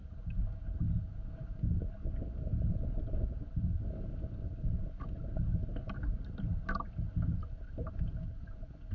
Lithuania, Mindunai, wooden footbridge
contact microphones placed between the planks of wooden footbridge
July 2014